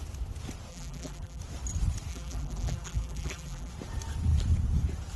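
Footsteps on a wet paved street, a string of light irregular clicks, over low wind and handling noise on a handheld phone's microphone that swells about two and a half and four and a half seconds in.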